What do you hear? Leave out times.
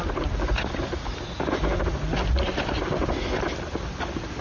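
Footsteps on dry soil and dry grass.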